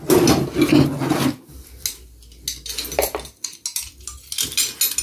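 Steel open-end spanners clinking and scraping against each other as a bundle of them is handled and pulled apart, in a series of separate metallic clicks.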